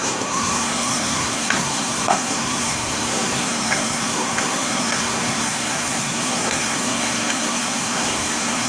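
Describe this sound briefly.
Handling noise.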